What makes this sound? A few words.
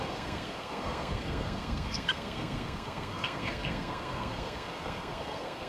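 honeyeater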